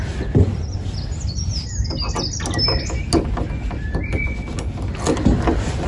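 Birds chirping briefly in the middle, over a few footsteps and then the metallic clicks of a key going into a door lock.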